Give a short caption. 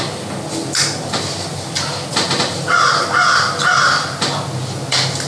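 Scattered sharp taps and slaps of hands meeting while signing.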